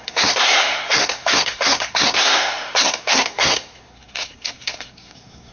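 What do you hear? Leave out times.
Airsoft gun firing rapid full-auto bursts of sharp cracks, three long strings with short pauses between.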